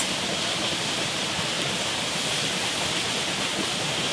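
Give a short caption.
Wood fire burning under a grill grate.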